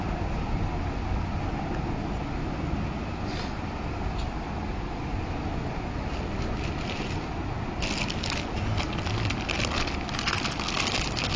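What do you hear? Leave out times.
Plastic packaging bags and a cardboard box being handled while a juicer mixer grinder is unpacked.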